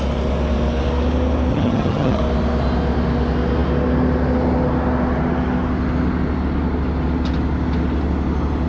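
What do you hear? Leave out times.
Compact crawler excavator's diesel engine running steadily while the boom and bucket dig, its hum and whine stepping slightly up and down in pitch now and then as the hydraulics are worked.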